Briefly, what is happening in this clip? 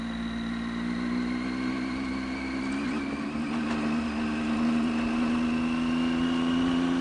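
Triumph Tiger 800 XCx's three-cylinder engine running under way on a dirt road.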